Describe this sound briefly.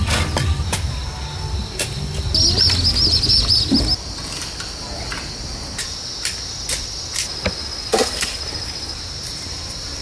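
A hoe striking and scraping loose, dry soil, with scattered sharp strikes and a few longer scraping passes, over a steady high drone of insects.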